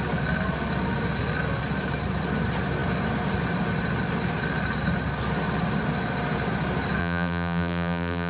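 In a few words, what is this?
metal lathe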